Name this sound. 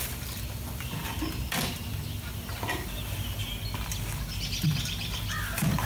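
fabric rustling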